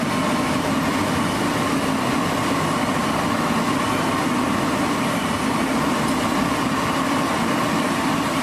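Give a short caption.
A steady, loud rushing din for most of the clip.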